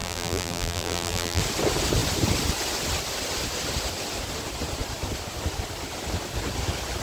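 Wind buffeting the microphone in irregular low gusts, over a steady outdoor hiss.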